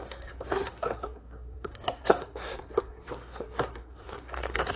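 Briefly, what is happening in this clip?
A plastic brownie knife cutting through a pan of chewy brownies, scraping along the bottom of a metal baking pan and crackling through the sugar-dusted crust in many short, irregular strokes.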